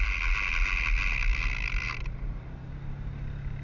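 Fishing reel's clicker ratcheting fast as line is pulled off the spool, a steady high buzz that cuts off suddenly about two seconds in and starts again at the end. It is a run: the sign that something may have taken the bait.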